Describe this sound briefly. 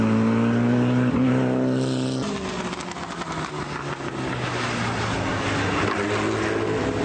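Historic open-wheel racing car engines accelerating hard one after another. The pitch climbs and drops back again and again as the cars change up through the gears.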